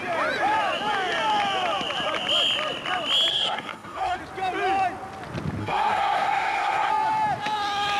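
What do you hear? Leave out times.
Overlapping shouts and calls from football players and sideline spectators, with several long, drawn-out calls, as the offence lines up and runs a play.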